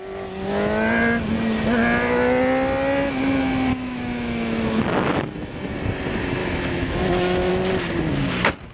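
Sport motorcycle engine heard from the rider's helmet, pulling hard with its pitch rising and dropping at each gear change, then falling near the end as the bike slows, over steady wind rush. A sharp knock comes just before the end.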